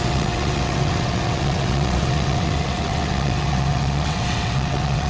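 Bucket truck's engine idling, a steady low hum, with a faint steady high whine that fades out near the end.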